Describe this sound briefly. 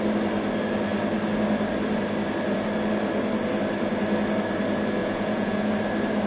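Steady hum of running bakery machinery, with several steady tones held over a broad noise that does not change.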